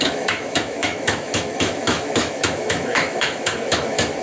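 Hand hammer striking metal held in a bench vise in quick, even blows, about four a second.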